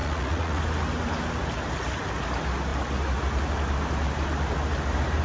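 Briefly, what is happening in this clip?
Steady rush of shallow creek water running over gravel, over a constant low rumble.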